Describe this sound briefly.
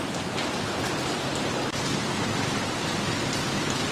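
Steady rain falling on hard surfaces, an even hiss with scattered sharp drop ticks.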